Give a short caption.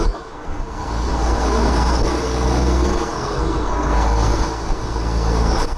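Detroit Diesel engine in a Freightliner truck, heard from inside the cab, pulling away and accelerating up through the gears of a 13-speed transmission.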